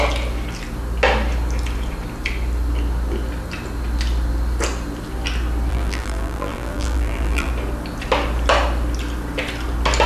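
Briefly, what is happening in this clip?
Metal spoon clinking and scraping against a glass bowl during eating, in sharp irregular clicks.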